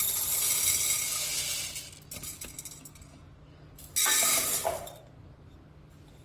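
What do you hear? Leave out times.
Tap water running into an aluminium pressure cooker at a kitchen sink.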